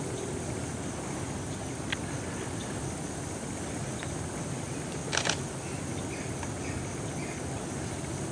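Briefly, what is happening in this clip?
Steady high-pitched insect chorus.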